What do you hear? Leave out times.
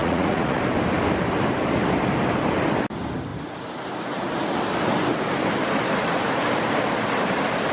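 Loud, steady rush of a fast mountain river's whitewater rapids pouring over boulders.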